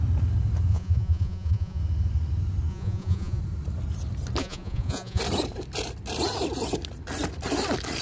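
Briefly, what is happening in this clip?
Redcat Volcano EPX RC monster truck with a Hobbystar 3500KV brushless motor on 3S, driven over railroad ballast: the electric motor whines while the tires scrape and fling loose gravel.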